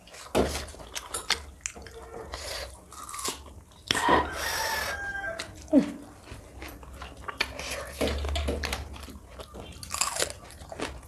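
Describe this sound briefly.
Close-miked chewing and crunching of food eaten by hand, with many irregular wet mouth clicks and smacks.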